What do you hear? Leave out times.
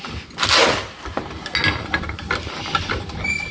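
Small metal parts and a wrench clicking, clinking and knocking as a Lombardini engine's throttle control lever assembly is worked apart by hand.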